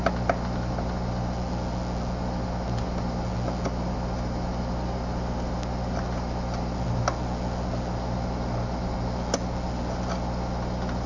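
Hot air rework station's blower running with a steady hum and rush of air. A few light clicks sound over it, the sharpest near the end.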